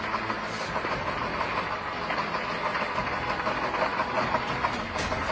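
Ural off-road truck's engine running steadily as the truck drives through deep snow.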